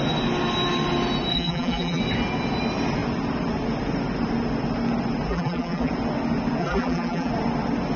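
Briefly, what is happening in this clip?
Steady drone of an LHB express train's coaches alongside, with a constant low hum and faint high squeaks now and then.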